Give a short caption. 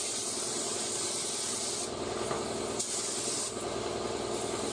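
Air spray gun with a 1.4 mm tip spraying base coat paint: a steady air hiss that cuts off and comes back many times as the trigger is let go and pulled again between passes, over a steady lower hum.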